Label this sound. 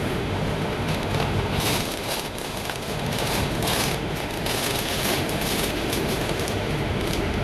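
plastic bag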